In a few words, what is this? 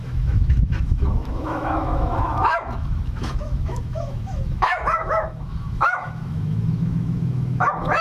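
dog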